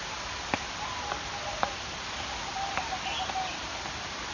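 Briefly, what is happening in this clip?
Tropical forest ambience: a steady hiss with faint, scattered bird chirps and a light trilling call, and a few soft clicks of footfalls on concrete steps.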